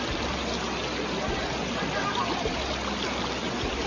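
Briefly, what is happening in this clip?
Shallow mountain river rushing over a rocky streambed: a steady, dense noise of running water.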